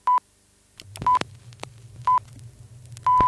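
Radio time-signal pips: three short beeps of one steady pitch, about a second apart, then a longer beep at the same pitch near the end. A low rumble sits under the middle beeps.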